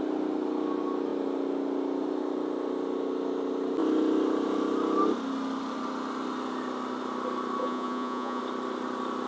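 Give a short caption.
GenMax GM10500 inverter generator running steadily under a heavy load of about 8,000 watts.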